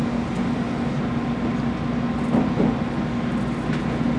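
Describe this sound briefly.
Running noise of a JR Kyushu 813 series electric train heard from inside the driver's cab: a steady low hum from the running gear and wheels.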